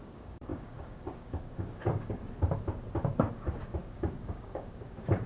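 Serrated kitchen knife slicing sheep tail fat on a wooden cutting board. The blade knocks against the board with each cut, several uneven knocks a second.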